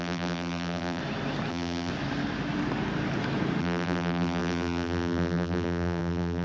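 Steady engine and road noise of a moving vehicle, with two short clicks just after the start.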